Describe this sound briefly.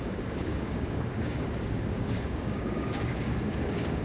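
Freight cars of a long mixed train rolling past close by: a steady rumble of steel wheels on rail.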